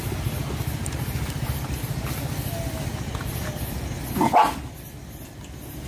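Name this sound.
dog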